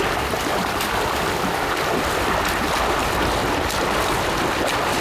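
Outdoor swimming pool ambience: a steady wash of moving water and wind noise, with scattered light clicks.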